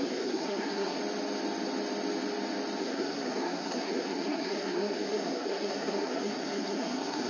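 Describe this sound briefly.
DC TIG (argon) welding arc on thin 0.8 mm sheet at about 50 A, run without filler wire along a corner joint: a steady hiss with an even electrical hum.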